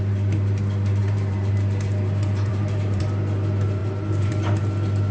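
Steady low hum, with soft scraping and light taps of a metal spoon spreading raw minced-meat filling over a rolled-out dough circle.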